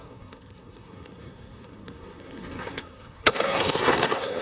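A skateboard lands with one sharp crack about three seconds in. Its wheels then roll loudly and steadily over rough pavement. Before the landing there are only a few faint clicks.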